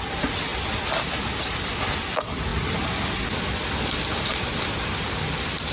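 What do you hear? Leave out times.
A cleaver cutting a green bell pepper on a wooden cutting board: a few sharp knocks as the blade meets the board.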